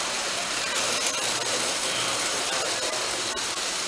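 Model trains running on metal track with a steady rumble, over the constant din of a crowded exhibition hall.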